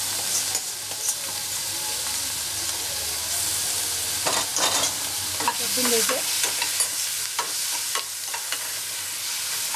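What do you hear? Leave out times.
Capsicum, onion and chilli paste sizzling in oil in a hot pan on a high flame.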